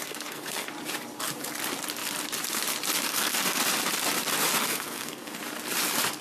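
Thin clear plastic bags holding aquarium plants crinkling and rustling as they are handled, in irregular bursts that are densest about halfway through.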